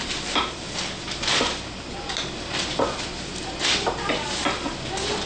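Flat metal filling spatula clinking and scraping against a ceramic plate while leek dumplings are filled by hand: a string of sharp, irregular clinks, a few briefly ringing, over a steady background hum.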